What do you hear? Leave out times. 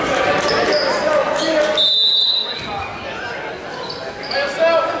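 A basketball bouncing on a hardwood gym floor during play, under unintelligible voices of players and spectators, all echoing in a large gymnasium.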